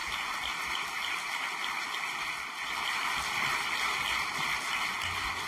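Audience applauding: a steady clatter of many hands clapping that swells a little about two and a half seconds in.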